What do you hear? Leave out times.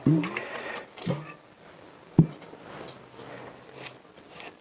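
Rag dabbed with thinners and rubbed over a Honda CBR1000F cylinder head to degrease it before painting.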